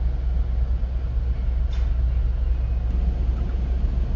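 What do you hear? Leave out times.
Steady low rumble heard from inside a car standing on the deck of a car ferry.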